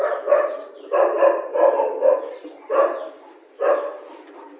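Rajapalayam puppies barking and yelping in a quick run of short, high barks, about two a second, that thin out near the end.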